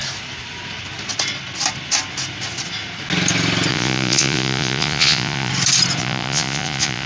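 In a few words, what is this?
motor hum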